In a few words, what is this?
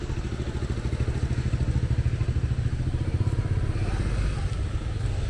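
motor scooter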